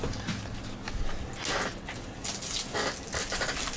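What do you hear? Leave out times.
Trading card pack wrappers being torn open and crinkled by hand. The rustling comes in three bursts.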